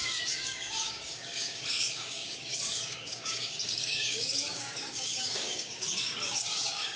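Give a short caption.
Many small caged pet birds chirping at once, a dense, steady chorus of rapid high calls, with voices underneath.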